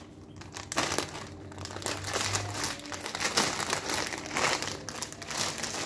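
Clear plastic sleeve of a flower bouquet crinkling and crackling irregularly as hands grip and work it open.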